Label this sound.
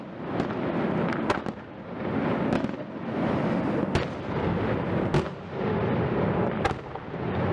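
fireworks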